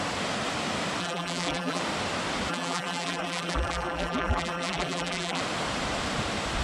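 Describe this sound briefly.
Shirahige Falls, many thin streams pouring down a cliff into the river, giving a steady rushing hiss of falling water. Gusts of wind rumble on the microphone now and then.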